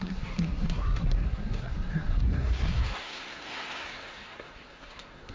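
Wind buffeting the microphone over water rushing along the hull of a sailing yacht under way. The low rumble stops abruptly about three seconds in, leaving a softer hiss of wind and sea.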